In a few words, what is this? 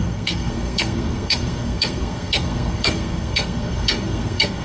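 clock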